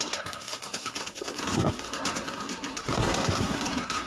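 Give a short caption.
A flock of Rajasthani bajra pigeons cooing in a small loft.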